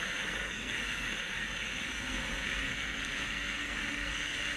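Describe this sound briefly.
Motorcycle ridden at a steady cruise: a continuous rush of wind noise on the onboard microphone over the engine's hum, whose pitch drifts gently up and down with the throttle.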